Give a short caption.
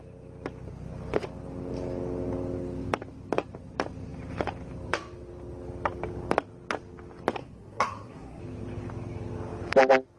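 Hockey stick blade clacking against a puck on a plastic shooting pad during stickhandling and shots.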